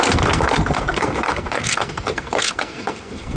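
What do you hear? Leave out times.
Audience applauding.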